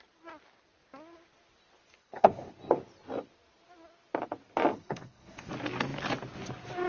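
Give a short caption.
A paddle and gear knocking against a canoe hull as the canoe is loaded: several sharp knocks.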